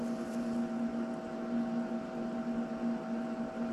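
Steady low electrical hum with a faint hiss: the background hum of an appliance or mains-powered equipment in the room.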